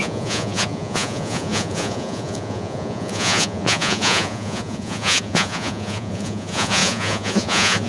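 Irregular rustling and scraping from a person moving and handling things, with louder bursts from about three and a half seconds in, over a steady low background hum.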